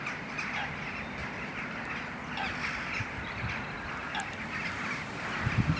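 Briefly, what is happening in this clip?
Dense, steady chorus of many birds calling and chattering, with harsh crow-like calls among it. A few low rumbling bursts break in.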